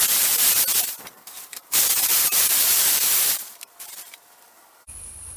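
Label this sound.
sanding drill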